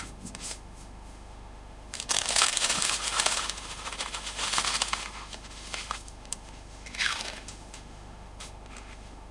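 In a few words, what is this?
plastic bag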